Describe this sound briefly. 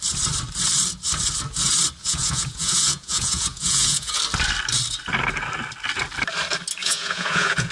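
Hand saw with large teeth cutting through a log, with quick, steady back-and-forth strokes.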